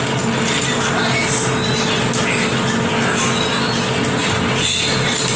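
Wooden rolling pin rolling out a stuffed paratha on a stone rolling board: faint rolling and handling sounds with a soft knock about four and a half seconds in, over a steady hum.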